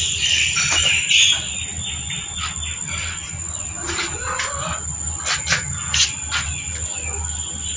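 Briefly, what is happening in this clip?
Cats and kittens eating and jostling on a tiled floor: scattered light clicks and knocks.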